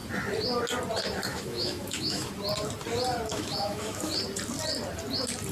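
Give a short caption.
Close-up eating sounds of rice and curry eaten by hand: fingers mixing rice on a steel plate, chewing and wet lip smacks, with several sharp smacks. A steady series of short high chirps repeats in the background.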